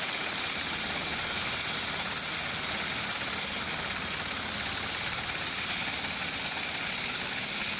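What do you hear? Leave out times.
Marine One presidential helicopter running on the ground: a steady, unbroken rotor and turbine noise with a constant high whine.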